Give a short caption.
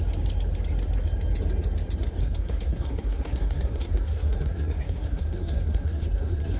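Two diesel freight locomotives moving light at low speed, their engines rumbling louder as they draw near and pass.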